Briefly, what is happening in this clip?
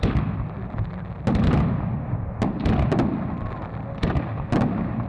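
Aerial firework shells of a professional display bursting overhead.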